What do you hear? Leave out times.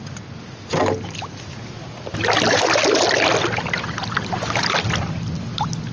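Kayak paddle strokes: the blade dipping in and pulling through calm water with a splash and drip.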